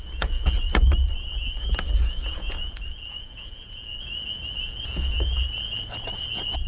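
A knife and utensils knock and scrape against a plate a few times while steak is cut and sandwiches are put together, with dull low rumbles now and then. A steady high-pitched trilling from frogs runs throughout.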